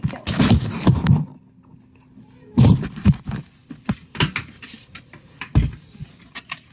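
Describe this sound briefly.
Phone handled and carried about: rustling and knocking noise in irregular bursts.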